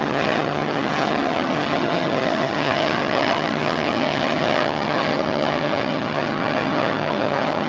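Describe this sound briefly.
Boeing 747-8 freighter's four GEnx turbofan engines at takeoff power during the climb-out.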